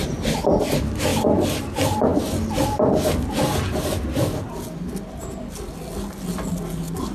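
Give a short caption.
Spices being ground by hand on a wet flat grinding stone with a stone roller.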